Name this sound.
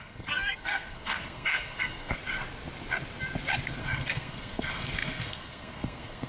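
dogs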